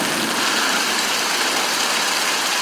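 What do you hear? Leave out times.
Heavy rain falling steadily, an even hiss with no pitch to it.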